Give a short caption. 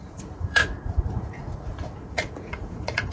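Hammer striking a steel tool held against the rear of a BMW N47 diesel engine block. The metallic blows come in five quick runs of five to seven strikes with pauses between, plus a few single taps.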